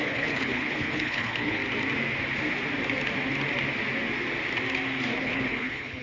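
H0-scale model passenger train running past on layout track, a steady high whine with the running noise of the coaches' wheels on the rails. The sound fades out at the end.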